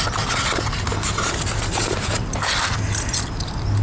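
Hard plastic packaging tray handled and bar-end mirrors pried out of it: scattered light clicks, crackles and scrapes. A low steady hum comes in near the end.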